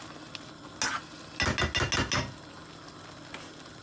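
Spoon stirring and scraping in a frying pan of liver simmering in onion gravy: one scrape about a second in, then a quick run of about six strokes, over a faint sizzle.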